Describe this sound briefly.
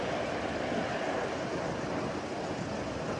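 Twin-engine business jet climbing away after takeoff, its engine noise fading steadily as it recedes.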